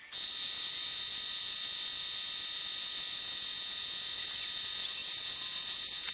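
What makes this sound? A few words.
spray gun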